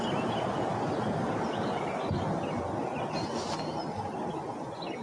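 Outdoor ambience: a steady noise with birds chirping over it, and one short low thump about two seconds in.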